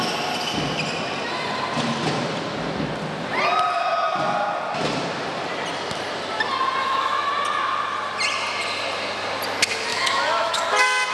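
Basketball bouncing on a hardwood court in a sports hall, over shouting voices, with several held horn-like toots a second or two long.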